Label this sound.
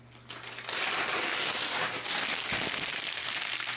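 paper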